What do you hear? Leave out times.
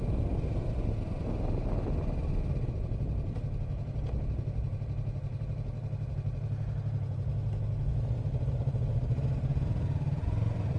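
Yamaha R3's parallel-twin engine running as the bike is ridden.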